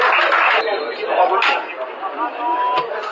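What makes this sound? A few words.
voice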